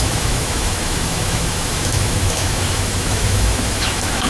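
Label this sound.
computer mouse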